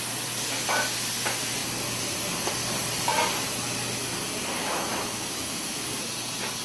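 Steady hiss of kitchen room noise with a low hum underneath, and a few light knocks and clinks between about a half and three and a half seconds in.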